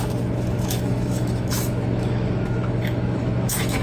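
Wet mouth sounds of fingers being sucked and licked clean of buffalo wing sauce: a few scattered smacks and clicks, the loudest about three and a half seconds in.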